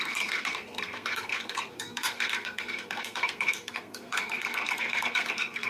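A spoon stirring a mix of mayonnaise and plain yogurt in a small glass bowl, clinking and scraping against the sides in quick, irregular strokes.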